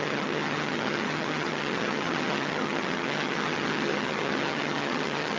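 Steady, even rush of flowing river water, with no distinct sounds standing out.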